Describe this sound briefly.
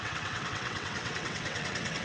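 An engine running steadily, with an even fast pulsing.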